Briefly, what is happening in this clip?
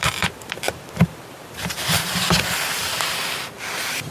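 Hand work with tools and plastic model parts on a modeller's bench: irregular bouts of scraping and rustling, broken by sharp clicks.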